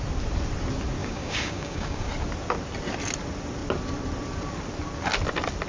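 Handling of a paper packet and scissors: a few short paper rustles and light clicks, with a brief cluster of them near the end as the scissors are set to the packet.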